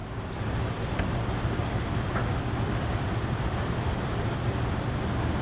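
Steady rumble with a low hum from restaurant kitchen equipment running, with a couple of faint ticks.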